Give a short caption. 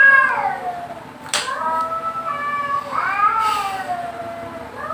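A cat meowing again and again, each meow rising and falling in pitch.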